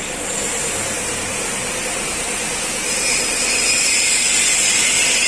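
Steady mechanical running noise with a strong hiss and a faint steady hum, growing louder about two and a half seconds in.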